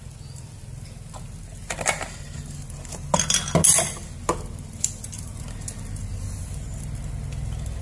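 A few sharp clinks and knocks of kitchenware against a wok: one about two seconds in, a louder cluster around four seconds, then a couple of lighter taps. A low steady hum runs beneath.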